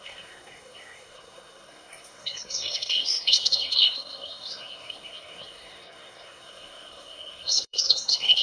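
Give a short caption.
Vernal hanging parrot calling.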